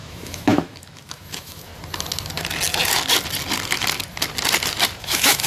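A single sharp knock about a second in, then clear plastic packaging crinkling and rustling as it is handled, steady crackling from about two seconds on.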